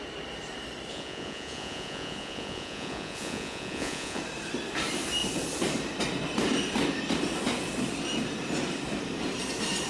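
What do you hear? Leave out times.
New York City Subway train running past on the far track: a heavy rumble of wheels and cars with clacks over rail joints and a thin, high wheel squeal.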